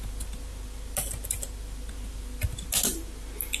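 Computer keyboard keystrokes, a few separate key presses spread unevenly, the loudest about three seconds in, over a faint steady low hum.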